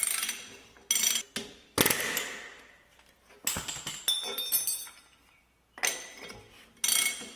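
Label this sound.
metal clanks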